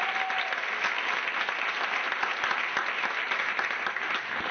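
Theatre audience applauding steadily, a dense, even clatter of many hands clapping.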